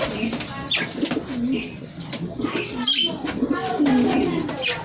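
Domestic pigeons cooing repeatedly in a loft, low warbling calls overlapping one another, with a few short high chirps about a second, three seconds and five seconds in.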